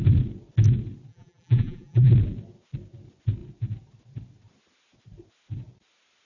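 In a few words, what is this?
keyboard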